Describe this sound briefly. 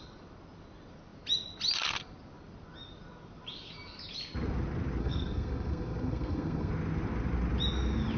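Birds calling.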